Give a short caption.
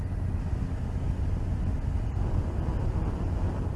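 Motorcycle riding along a town street: steady low wind rumble on the bike-mounted camera's microphone over the running engine.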